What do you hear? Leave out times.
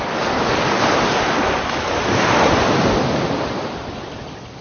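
Ocean surf breaking on a beach.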